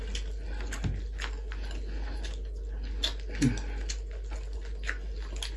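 Eating sounds: soft, scattered clicks and smacks of chewing, with fingers picking through cooked fish. A short low sound about three and a half seconds in.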